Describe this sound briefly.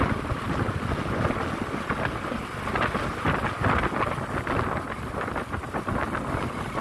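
A vehicle running during a ride, with wind buffeting the microphone.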